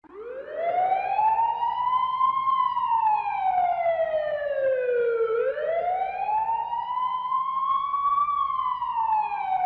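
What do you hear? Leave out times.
Emergency vehicle siren sounding a slow wail.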